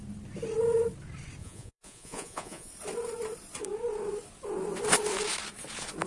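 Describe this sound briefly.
Domestic cats calling while mating.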